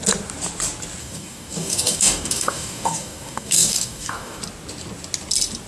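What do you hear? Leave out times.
Scattered small metallic clicks, taps and rattles as a CO/ALR-rated light switch and its aluminum wires are handled and fitted into a wall box.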